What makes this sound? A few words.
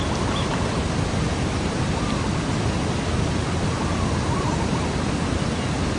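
bird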